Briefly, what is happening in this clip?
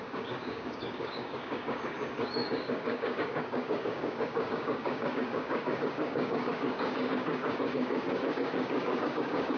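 BR Standard Class 4 4-6-0 steam locomotive approaching under power, its two-cylinder exhaust chuffing in a fast, steady beat that grows steadily louder as it nears.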